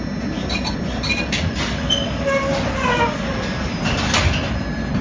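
Inside a tram car standing at a stop with its doors open: a steady low hum from the tram. Scattered clicks and a short rising tone near the middle are heard, with a clunk about four seconds in.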